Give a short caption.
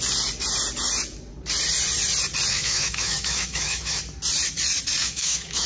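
Aerosol can of 2K primer spraying in repeated short passes.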